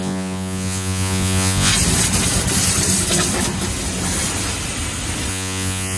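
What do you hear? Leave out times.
High-pressure washer jet spraying water onto a tractor tyre.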